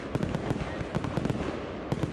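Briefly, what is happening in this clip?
Aerial fireworks display: a rapid, continuous barrage of shell bursts and crackling.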